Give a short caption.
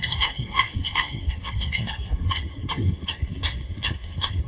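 Eurasian coots calling.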